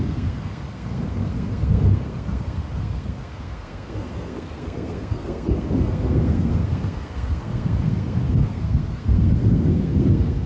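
Thunder rumbling in several rolling swells, starting suddenly at the outset and swelling again near the middle and toward the end, over steady rain.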